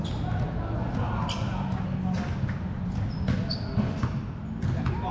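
A basketball bouncing on a hard court with sharp knocks at irregular moments, over a background of people talking.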